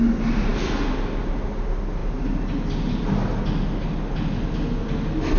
Schwaighofen, Neu-Ulm, Deutschland - 2 floor of the HNU
A recording made while Students are on holiday at the university of applied sciences
14 December 2013, 00:41